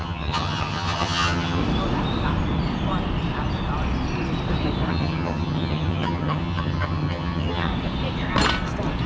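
Steady wind and road rumble from a bicycle ride, picked up by a camera riding in the bike's basket, with a brief louder swell about a second in and a single sharp click near the end.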